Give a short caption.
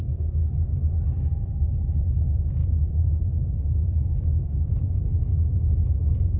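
Car driving over cobblestone paving.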